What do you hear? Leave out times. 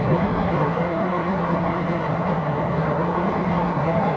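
Steady drone of a ship's diesel engine running at constant speed, a deep hum with several unchanging tones.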